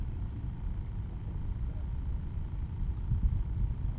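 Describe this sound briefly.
Low, uneven rumbling noise, with a faint steady hum above it.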